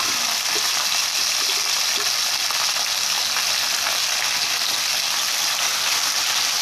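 Hot oil sizzling steadily in a pan of frying onions, ginger-garlic paste and just-added wet fenugreek leaves.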